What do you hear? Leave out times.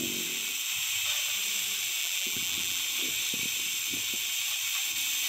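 Small loudspeaker of a one-transistor (BF494) super-regenerative FM receiver giving a steady rushing hiss, the receiver's noise off-station while it is tuned.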